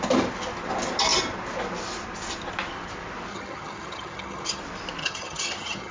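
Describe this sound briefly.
Red spatula scraping and knocking against plastic crème fraîche cups and a stainless steel mixing bowl, in several quick bursts of sharp clicks.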